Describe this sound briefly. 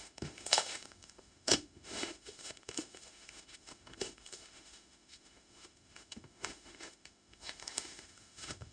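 Slime being kneaded, pressed and pulled by hand, crackling and popping as air pockets burst, with many sharp clicks in clusters separated by a few short quiet spells.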